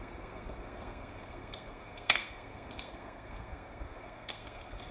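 Light metal clicks and clinks of a screwdriver, small screws and the metal air door being worked off a Predator carburetor, with one sharp clink about two seconds in and a few softer ticks after.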